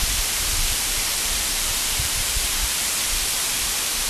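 Tall waterfall crashing down a rock face, a steady even rushing hiss, with an uneven low rumble underneath.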